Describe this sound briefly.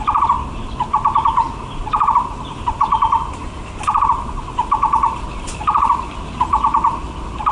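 Taiwan barbet singing.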